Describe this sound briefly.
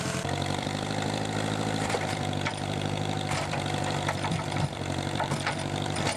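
Old tractor-loader's engine idling steadily while still warming up, with a few scattered short clicks and knocks.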